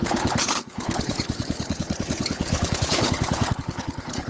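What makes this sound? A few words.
lawn mower engine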